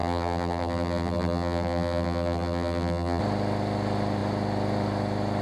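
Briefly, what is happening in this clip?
Briggs & Stratton Quantum engine on a Troy-Bilt push mower running steadily at a constant speed, running all right now that, as the owner thinks, a little water has been purged from the carburettor bowl.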